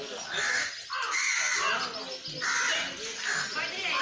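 A bird gives about four harsh calls, the longest and loudest about a second in, over low voices.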